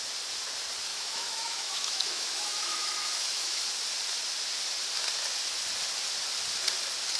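Steady high hiss, with a few sharp crunches near the end as a puppy bites into a square cracker held out to it.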